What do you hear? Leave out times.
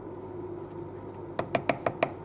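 Light clicks and taps of kitchen utensils on a plastic mixing bowl as a measuring spoon of cinnamon is emptied into batter.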